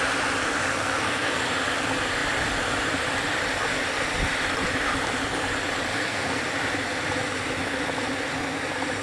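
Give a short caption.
Steady rushing wind noise on the microphone of a bicycle-mounted camera climbing a steep mountain road, with a faint steady hum underneath.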